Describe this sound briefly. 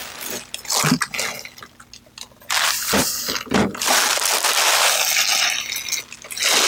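Clear plastic wrapping bag crinkling and rustling as it is pulled away from around a laser printer, with a few dull knocks as the printer is shifted on the table. It starts after a moment of dead silence.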